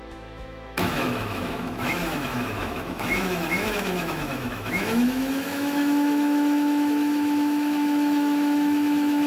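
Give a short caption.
Electric mixer grinder blending chunks of muskmelon into juice: the motor is started in a few short pulses.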